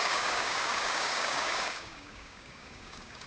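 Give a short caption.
Water jets of a programmed fountain splashing onto the paved island and pool, a steady rushing splash.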